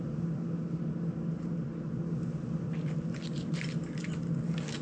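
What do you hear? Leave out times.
Small clicks, ticks and clinks of a GEPRC CineLog35 drone's frame, prop guards and tiny screws being handled and fitted by hand during a frame and prop-guard repair.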